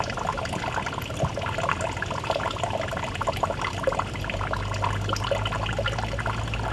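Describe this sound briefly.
Thin stream of water pouring from a small fountain spout into a shallow pool: a steady splashing trickle.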